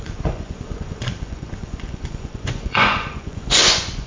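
Light clicks of a USB charging cable being handled, a sharp click about three seconds in, then a short rush of blown air, a quick blow-out to clear dirt from the Garmin's charging port.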